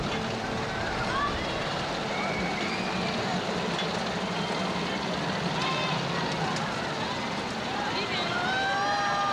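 Crowd noise: many overlapping voices over a steady din. Near the end come a few longer, drawn-out raised voices.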